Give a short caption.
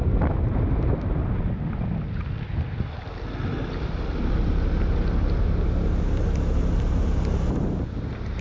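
Wind rushing over the microphone of a camera on a moving scooter.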